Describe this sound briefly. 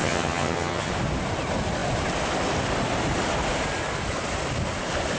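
Choppy sea surf washing onto a beach under a strong wind, a steady rushing noise, with wind buffeting the microphone as a gusty low rumble.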